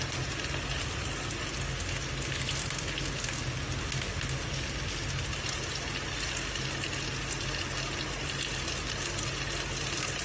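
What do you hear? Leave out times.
Sliced onion and garlic sizzling in hot oil in a nonstick wok, a steady frying crackle with scattered small pops.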